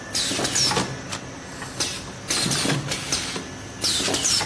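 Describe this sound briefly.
Paper cake cup forming machine running through its cycle.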